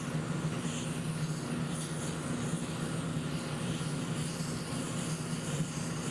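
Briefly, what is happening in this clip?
Oscillating spindle drum sander running with a dust extractor, a loud steady machine hum. The hiss of the wooden spoon being pressed against the sanding drum comes and goes several times.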